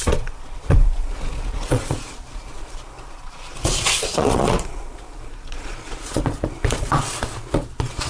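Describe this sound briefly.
Long shrink-wrapped cardboard boxes being lifted out of a cardboard shipping box and laid on a wooden table: irregular knocks, scraping and rustling, with a few sharper knocks.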